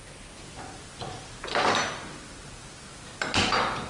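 Gas stove burner being turned on and lit: faint knob clicks, a short hiss, then a sharp click about three and a half seconds in as the flame catches.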